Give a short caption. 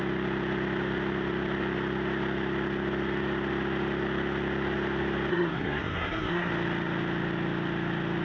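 Motorcycle engine and exhaust running steadily at cruising speed, with wind rushing past.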